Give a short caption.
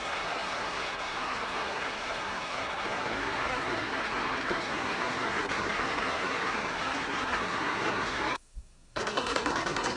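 Steady hiss of heavy rain falling, recorded on an old camcorder.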